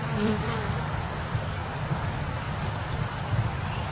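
A flying insect buzzing close by over a low steady rumble, briefly loudest about half a second in, with faint high chirps in the background.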